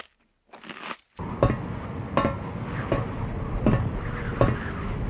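Footsteps on an open metal staircase: six ringing metallic steps, one about every three-quarters of a second, over a steady hiss. Before them, a few faint clinks of a spoon in a plastic bowl.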